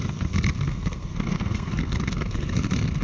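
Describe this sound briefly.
Heavy, fluttering wind rumble and hiss on the microphone of a moving camera, loud and continuous with irregular buffeting.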